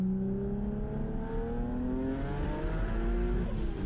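Single-turbo 1997 Mitsubishi 3000GT VR-4's 3.0 V6 pulling hard under acceleration, the revs climbing steadily with a high whine rising alongside. About three and a half seconds in comes a brief hiss, and the revs drop and start climbing again: an upshift.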